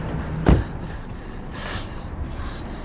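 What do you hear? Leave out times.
Inside a car.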